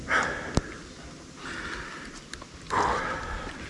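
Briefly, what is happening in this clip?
A mountain biker breathing hard while resting after a tiring ride.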